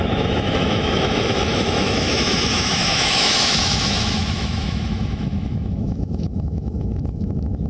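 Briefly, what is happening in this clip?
Four turbofan engines of a C-17 Globemaster III military transport jet running at high power for take-off.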